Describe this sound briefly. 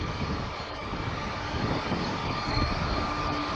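Airport apron noise on an open rooftop.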